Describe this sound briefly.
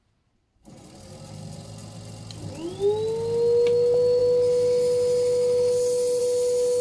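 A workshop machine's electric motor starting up: a low rumble.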